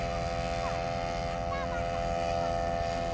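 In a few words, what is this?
paramotor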